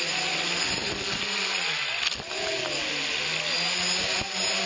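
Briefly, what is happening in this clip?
Tricopter's electric motors and propellers buzzing, heard from the camera mounted on the craft, the pitch rising and falling as the throttle changes.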